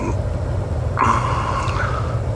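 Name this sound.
sigh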